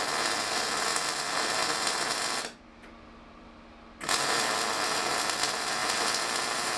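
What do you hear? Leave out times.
DECAPOWER XTRAMIG 200SYN MIG welder in its timed spot mode, laying five welds one after another.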